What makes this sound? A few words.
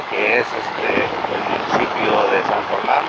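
vehicle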